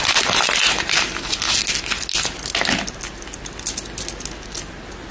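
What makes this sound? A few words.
plastic wrapper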